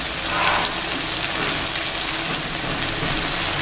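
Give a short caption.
Chopped onion and tomato sizzling in hot oil in a kadhai, a steady frying hiss.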